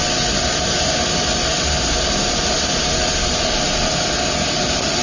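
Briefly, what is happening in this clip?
Steady, even hiss of a quiet room with the recording's own background noise; no distinct events.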